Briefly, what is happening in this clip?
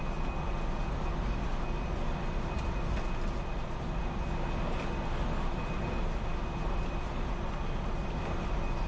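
Cab noise of a MAN NL283 Lion's City city bus at steady cruising speed: engine hum and road noise with a steady tone.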